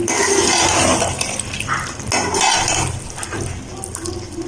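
A metal spoon stirring thick potato curry in a metal cooking pot, scraping and clinking against the pot, with a couple of sharper clinks about a third of a second in and again past the two-second mark.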